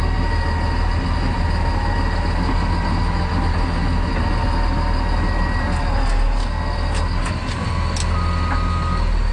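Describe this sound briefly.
Diesel engine of a CAT D6 crawler dozer running steadily, heard from inside the cab while the machine is driven.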